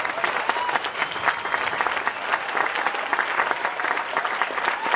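Theater audience applauding: dense, steady clapping, with a few voices calling out over it.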